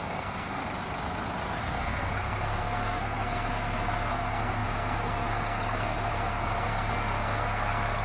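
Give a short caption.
Scania K410IB coach's rear-mounted diesel engine idling steadily.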